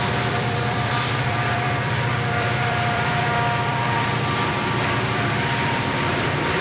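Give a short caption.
A mixed freight train rolling past on the track: a steady, loud low rumble of wheels on rail, with thin high-pitched wheel squeals coming and going and a few brief clicks.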